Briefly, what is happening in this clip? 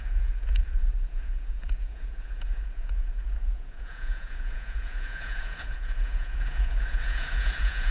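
Mountain bike ridden fast down a dry dirt and gravel trail, heard from a helmet-mounted camera: wind rumbles on the microphone throughout, a high buzz, typical of the rear hub freewheeling while coasting, comes and goes in stretches, and sharp knocks from bumps and the chain sound now and then.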